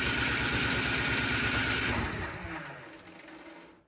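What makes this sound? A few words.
electric starter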